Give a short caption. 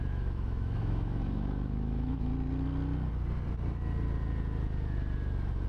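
Harley-Davidson Road King Special's Milwaukee-Eight V-twin engine.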